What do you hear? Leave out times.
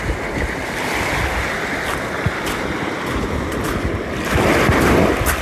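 Small waves lapping and washing up a sand-and-pebble shore.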